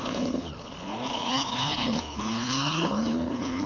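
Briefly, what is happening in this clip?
Honda CR125 two-stroke dirt bike engine heard from the rider's seat, revving hard and shifting through the gears.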